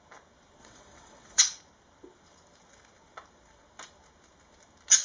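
Budgies giving two short, sharp, high chirps, about one and a half seconds in and again near the end, with a few faint ticks from beaks and feet on a straw-and-rope toy between them.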